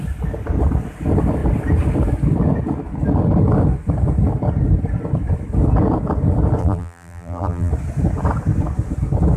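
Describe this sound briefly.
Wind buffeting the microphone in loud, irregular gusts, with a crowd of people talking underneath.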